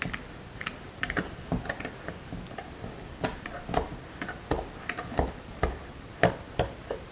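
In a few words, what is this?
spoon stirring glass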